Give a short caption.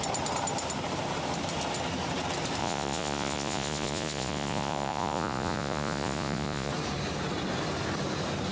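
Hydrodemolition robot's high-pressure water jet blasting concrete off a bridge deck: a loud, steady rushing noise with a fast, even pulsing texture, unchanging throughout.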